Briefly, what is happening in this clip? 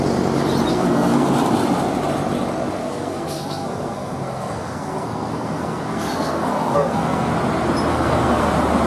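Road traffic driving past: bus and car engines running, rising and falling in pitch as they pass, with horn toots.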